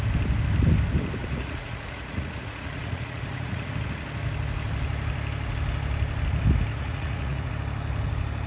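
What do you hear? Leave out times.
Boom lift's engine idling steadily with a low hum.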